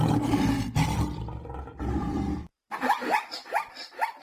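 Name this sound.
lion, zebra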